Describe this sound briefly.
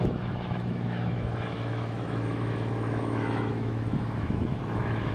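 Cessna 210N Centurion II's six-cylinder piston engine and propeller at takeoff power, a steady drone as the plane climbs out just after lift-off.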